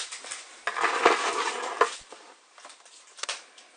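Rustling and light clicking of merchandise being handled: a fabric lanyard and a cardboard toy box picked up and turned over. It is loudest for about a second from a second in, then thins to scattered small ticks.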